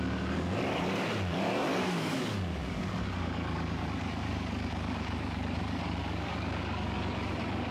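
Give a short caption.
Triumph Legend TT motorcycle's three-cylinder engine running at a steady idle.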